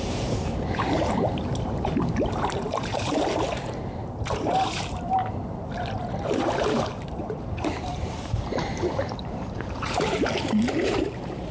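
Water splashing and sloshing in irregular bursts as a hooked carp thrashes at the surface while being played in.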